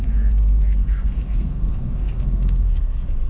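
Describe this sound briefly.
Toyota Land Cruiser engine and road noise heard from inside the cabin while cruising, a steady low drone.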